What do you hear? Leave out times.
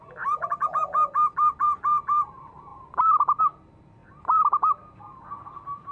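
Zebra dove (perkutut) cooing.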